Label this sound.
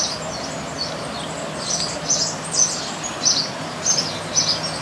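bird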